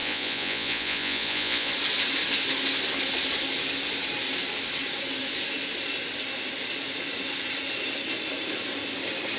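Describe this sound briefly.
A freight train of enclosed autorack cars rolling past, a steady hissing rush of wheels on rail that fades somewhat.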